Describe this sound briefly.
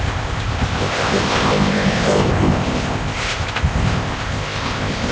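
Sea surf washing and breaking against a rocky shore, with wind buffeting the microphone in a heavy, uneven low rumble.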